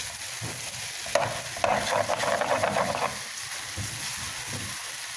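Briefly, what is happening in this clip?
Chow mein noodles and vegetables sizzling in a hot frying pan, with a metal spatula scraping and clicking against the pan as they are stirred.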